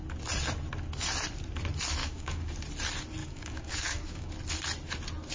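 Hands tearing dry-roasted slices of bread into small pieces: a string of short tearing sounds, roughly one a second.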